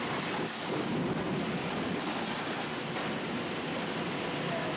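Potato grading line running: red potatoes clattering and tumbling along the steel conveyor past a row of pneumatic sorting paddles. The sound is a loud, steady, dense rumble.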